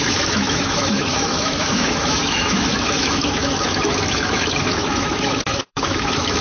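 Clean water running steadily from a hose into a homebrew boil kettle as it is rinsed out. The sound cuts out for a moment near the end.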